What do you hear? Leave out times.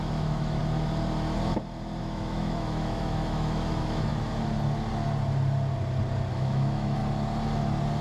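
Polaris RZR 900S side-by-side's twin-cylinder engine running under way, its note rising and falling with the throttle.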